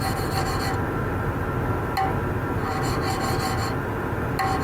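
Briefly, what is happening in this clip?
Ultrasonic oscillator driving wire probes in a stainless-steel tray of water.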